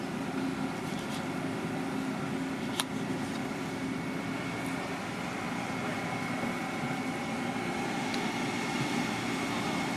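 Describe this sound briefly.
A steady mechanical drone with several held tones, with a few sharp clicks.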